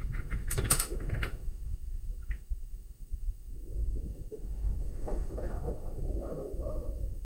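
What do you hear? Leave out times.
Computer keyboard typing.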